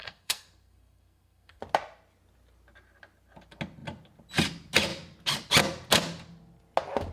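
DeWalt 20V Max cordless impact driver fastening the plastic belt cover on a washing machine: several short bursts of hammering from about three and a half seconds in. A few plastic clicks and knocks come first as the cover is set in place.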